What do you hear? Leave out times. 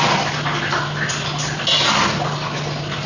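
A metal cooking utensil clinking and scraping against a pan on the stove: a handful of sharp, irregularly spaced knocks over a steady low hum.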